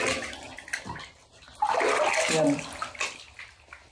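Water splashing and sloshing in a bathtub as a person washes, in irregular bursts: a splash at the start, a small one about a second in, and a louder, longer splash around the middle.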